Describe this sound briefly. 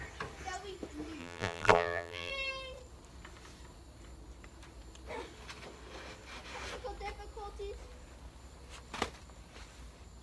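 Children's voices calling out and squealing in short, high-pitched shouts as they play.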